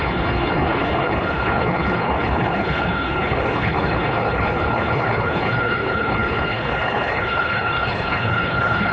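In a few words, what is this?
turboprop aircraft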